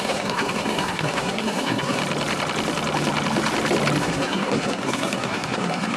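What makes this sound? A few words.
outboard motor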